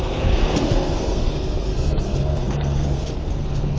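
Car engine and tyre noise heard from inside the cabin while overtaking slow road-marking vehicles; a steady low engine hum grows stronger about two seconds in.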